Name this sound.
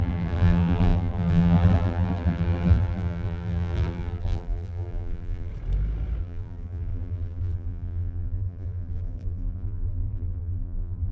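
van engine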